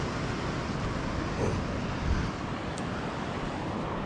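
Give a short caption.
Steady rushing of wind and surf at the water's edge, with a few faint chirps.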